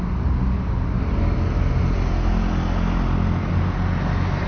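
Road traffic: a motor vehicle's engine running nearby over a steady low rumble.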